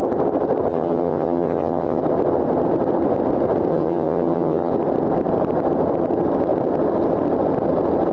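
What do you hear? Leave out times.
Bell 206 JetRanger helicopter hovering low, its turbine and rotors running steadily.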